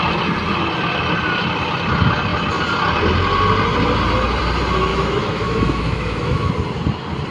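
Caterpillar wheel loader's diesel engine running hard. About three seconds in it revs up with a heavier low rumble as the bucket tips its load of earth into the truck, then keeps pulling as the loader backs away.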